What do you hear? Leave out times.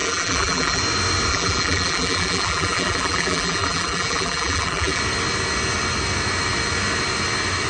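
Bissell vacuum cleaner running steadily with its hose off, a constant rush of air and motor whine heard through a closed door. It is being left to idle so that dust loosened by the cleaning blows out.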